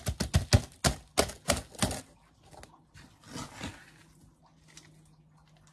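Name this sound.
potting soil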